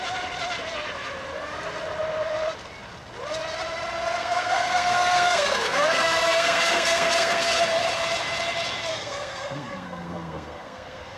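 Electric RC racing boat, a custom-painted Miss Geico catamaran, running at high speed with a high-pitched motor whine. The whine drops away for under a second about two and a half seconds in, comes back louder with a quick dip in pitch around the middle, and fades near the end.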